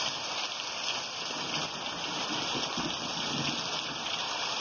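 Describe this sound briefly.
Heavy rain falling steadily.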